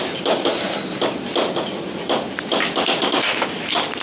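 Chalk writing on a blackboard: a run of sharp, irregular taps, several a second, as the chalk strikes and moves across the board.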